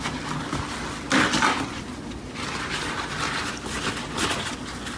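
Paper towels being handled on a wooden tabletop: a sharp clatter just over a second in, then lighter papery rustling.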